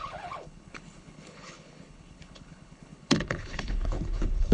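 An osprey chirping briefly at the start, then a quiet stretch. About three seconds in, wind rumble on the microphone starts suddenly with a run of sharp clicks and knocks.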